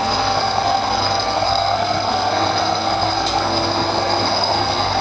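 Benchtop milling machine converted with a CNC stepper-motor kit, its end mill cutting 3/4-inch metal plate: a steady machine noise with a constant high whine.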